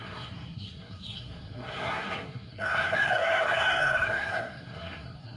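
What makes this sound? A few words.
rooster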